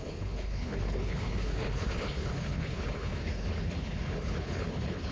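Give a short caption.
Autorack freight cars of a passing freight train rolling by, a steady low rumble of steel wheels on rail.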